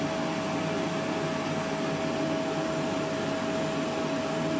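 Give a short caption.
Vacuum cleaner running steadily, its bare metal wand sucking at chunks of raw meat, one of which plugs the wand's open end.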